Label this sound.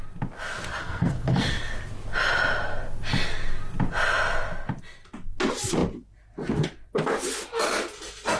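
breathing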